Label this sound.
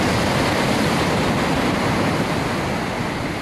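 ocean waves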